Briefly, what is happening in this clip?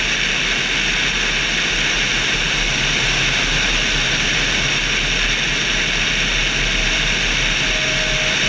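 Steady rush of airflow over a wing-mounted camera on a glider in flight, an even, unbroken wind noise.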